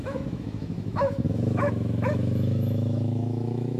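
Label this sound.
dog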